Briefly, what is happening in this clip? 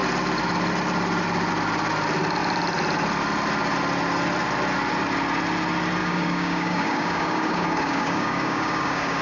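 CNC vertical milling machine with a Fanuc AC spindle, running steadily with an end mill cutting into a metal workpiece.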